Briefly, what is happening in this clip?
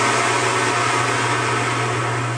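Rail-car toilet flushing.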